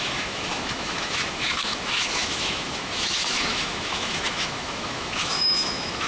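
Pages of a paperback book being turned by hand: soft, irregular paper rustles over a steady hiss.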